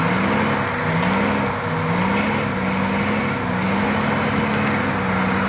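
Vehicle engine at low revs, its pitch rising in about five short surges roughly a second apart, then holding steady near the end, as it is eased forward slowly.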